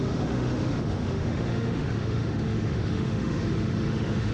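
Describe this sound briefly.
Quad (ATV) engine running hard off-road, its pitch rising and falling with the throttle.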